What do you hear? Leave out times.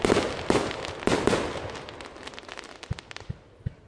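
Fireworks cake firing in volleys.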